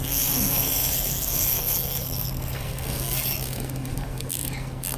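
Fishing reel being worked against a freshly hooked fish, its gears and drag running, over a steady low hum. A couple of short sharp ticks come near the end.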